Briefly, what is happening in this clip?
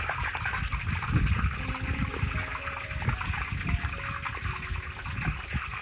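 Whole durians deep-frying in a wok of hot oil.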